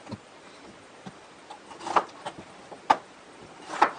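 Chef's knife cutting through cucumber and knocking down onto a cutting board: a handful of short, sharp knocks, most of them in the second half.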